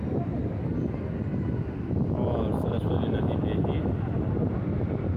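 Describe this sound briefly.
Steady, loud rushing roar of the Saraswati River, a fast glacial torrent pouring through a boulder channel, deep and rumbling in the low end.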